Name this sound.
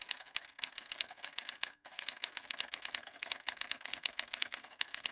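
typewriter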